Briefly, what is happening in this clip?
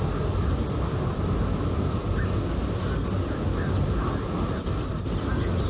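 Flock of white domestic waterfowl on a pond giving many short, scattered calls.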